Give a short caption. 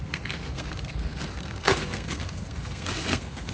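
Small white decorative stones poured from a bag and spread by gloved hand over black plastic sheeting: the gravel rattles and crunches and the plastic rustles.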